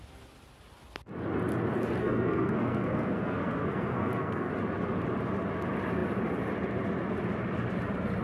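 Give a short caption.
Steady, loud running noise of a moving vehicle: an engine drone under rushing air and road noise.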